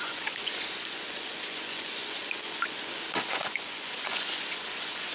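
Hooked tilapia thrashing on the line at the water surface: three short, sharp splashes a little past halfway, over a faint steady hiss.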